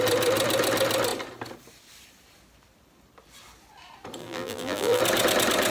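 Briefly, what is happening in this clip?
Janome sewing machine stitching at a steady speed with a motor whine.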